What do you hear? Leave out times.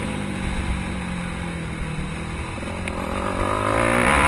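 Yamaha YZ250F motocross bike's four-stroke single-cylinder engine revving, its pitch rising and falling over and over with the throttle.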